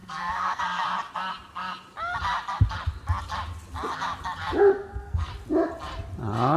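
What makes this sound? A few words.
goose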